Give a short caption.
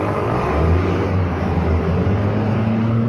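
Road traffic heard from a moving bicycle.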